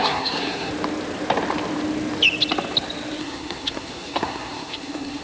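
Tennis rally on a hard court: the ball struck by racquets about every second and a half, starting with the serve, with tennis shoes squeaking on the court between shots, over a low steady hum.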